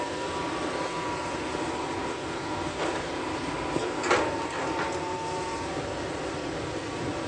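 Hydraulic excavator's diesel engine running under load with a thin, steady hydraulic whine as it swings and loads a dump truck with earth. A single sharp knock comes about four and a half seconds in.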